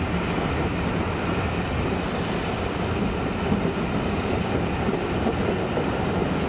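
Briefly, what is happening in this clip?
Diesel-hauled passenger train passing on a curve.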